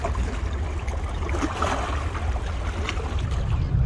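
Steady wind rumble on the microphone over moving water at the waterside, with a few scattered small clicks; bird calls begin right at the end.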